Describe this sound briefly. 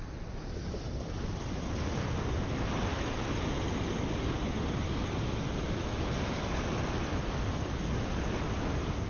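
Ocean surf breaking and washing over shoreline rocks right at the water's edge: a loud, continuous rush of water that swells and eases as the waves come in.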